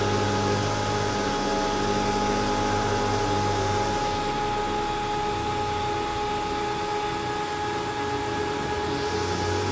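iOptron CEM60EC equatorial telescope mount slewing in declination and right ascension under a full 60 lb payload, its drive motors giving a faint, steady whine. Under it runs the steady drone of lawnmowers outside, louder than the mount.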